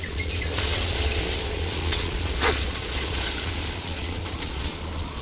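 Dry stalks and leaves of a dense cane thicket rustling as a man climbs through it, with two sharp cracks about two seconds in over a steady low rumble.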